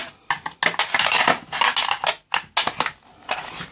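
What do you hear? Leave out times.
Plastic and metal parts of a clothes iron clicking, cracking and clattering as it is pried apart and stripped by hand: a run of separate knocks and snaps, with stretches of busier scraping and rattling.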